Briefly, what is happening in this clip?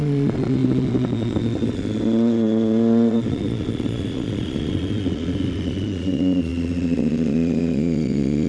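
Triumph Street Triple 675's inline-three through a Leovince GP 3-2 aftermarket exhaust with dB-killer, heard from the rider's seat: the revs climb with brief dips at two gear changes.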